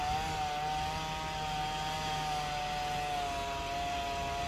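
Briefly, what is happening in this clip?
Chainsaw running at high speed while cutting into the trunk of a tree being felled, its steady pitch wavering slightly and dipping now and then under load.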